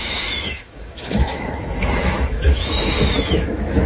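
Nylon paracord being pulled through the fingers and the knot, a faint zipping rub that rises and falls in pitch as the pull speeds up and slows. It comes twice, once at the start and again about two and a half seconds in.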